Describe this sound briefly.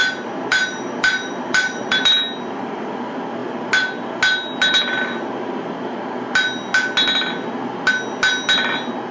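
Hand hammer striking a steel katana blade on an anvil, beveling the blade in its final forging: runs of quick blows, each with a bright metallic ring.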